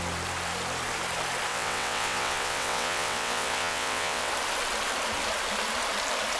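Shallow river water running over a stony bed: a steady rushing hiss.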